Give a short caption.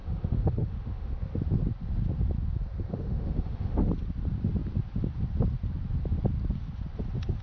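Wind rumbling on the microphone, with repeated short scrapes and crunches of gloved hands digging in dirt and dead leaves.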